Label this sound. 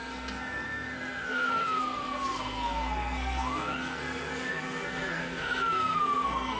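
siren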